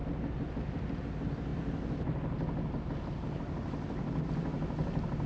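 Boat engine running steadily with a low, even drone, heard from on board.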